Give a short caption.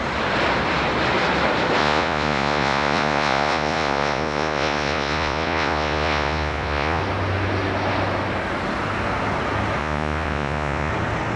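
Jet airliner taking off.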